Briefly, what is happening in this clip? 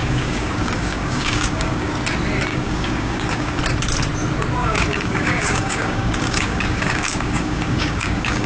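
Poker chips clicking and clacking as they are fiddled with at the table: many sharp, irregular clicks throughout.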